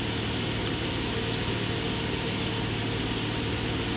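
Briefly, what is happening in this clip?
Potato-and-onion pakoras deep-frying in hot oil in a steel kadhai: a steady sizzle with scattered small pops over a steady low hum. A few times a wire skimmer clicks against the pan as the fritters are turned.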